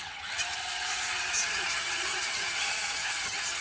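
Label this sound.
chainsaw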